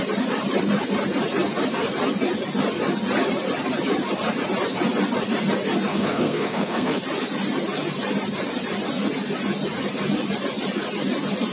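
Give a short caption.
Handheld compressed-air spray gun hissing steadily as it sprays a mist onto a finned metal part.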